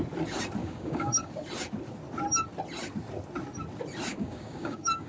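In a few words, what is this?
pedal boat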